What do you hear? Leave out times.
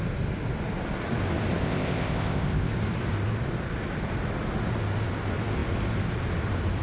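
Wind rushing over a hang glider's mounted camera microphone in flight.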